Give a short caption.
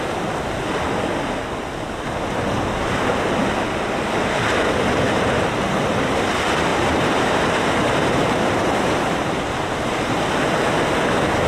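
Mediterranean surf.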